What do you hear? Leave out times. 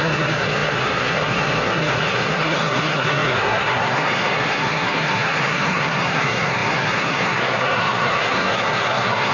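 Engine of a John Deere farm tractor with a front loader running steadily, heard close up from the driver's seat.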